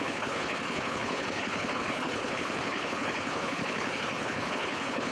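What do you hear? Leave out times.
Diesel railcar engine idling steadily at a standstill, with a fast, even throb.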